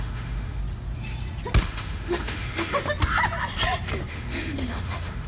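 A single sharp knock about one and a half seconds in, with a couple of fainter knocks after it, over a steady low rumble. Voices call out in the second half.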